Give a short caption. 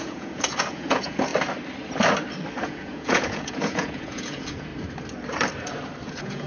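Light metallic clicks and clinks of hand tools being handled, scattered irregularly.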